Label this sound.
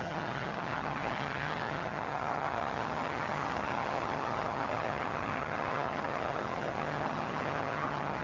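road traffic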